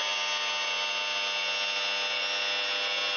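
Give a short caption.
CNC milling machine cutting a chamfer with a chamfer tool around the edge of a round part: a steady, high-pitched ringing of the spinning cutter and spindle.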